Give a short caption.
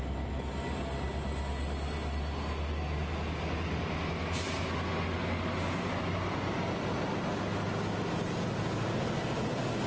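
Diesel-hauled train passing close by: a steady locomotive engine drone over the rumble of the rolling train.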